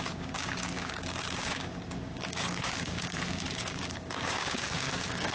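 Clear plastic bags crinkling as a hand sorts through small zip-lock bags of diamond painting drills inside a larger plastic bag: an irregular run of crackles and rustles.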